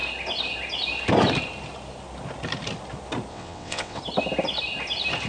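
Split firewood knocking as pieces are handled on a woodpile, with one hard wooden knock about a second in as the loudest sound and a few lighter knocks after. A bird sings a quick run of stepped high notes near the start and again near the end.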